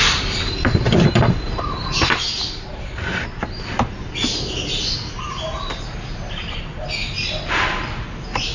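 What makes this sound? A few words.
table saw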